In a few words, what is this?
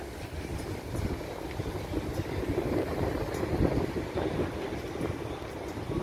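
street traffic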